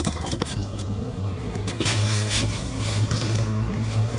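Hand tools and parts being worked in a car's engine bay: a few scattered clicks and scrapes over a steady low hum.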